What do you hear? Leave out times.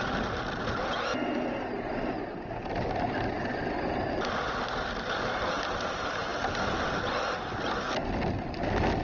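RC car driving on packed snow, recorded by a camera mounted on the car: a steady rumble and rattle from the drivetrain, tyres and body.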